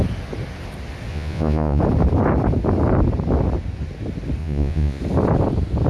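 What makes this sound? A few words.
wind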